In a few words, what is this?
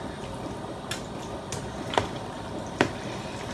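utensil on pot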